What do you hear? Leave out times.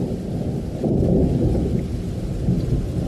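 Muffled rumble of thunder in a rainstorm.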